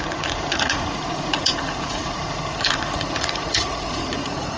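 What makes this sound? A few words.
hand tools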